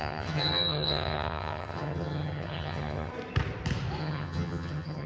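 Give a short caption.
Volleyball rally in a reverberant gymnasium.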